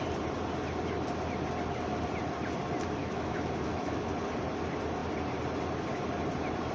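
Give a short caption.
Steady din inside a broiler house: the massed chatter of a large flock of broiler chickens over a constant mechanical hum.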